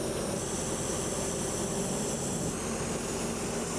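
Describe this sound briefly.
Borehole drilling rig running steadily while its drill rods are being pulled out of the hole.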